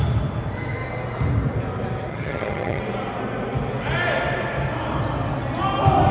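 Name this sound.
scoreboard horn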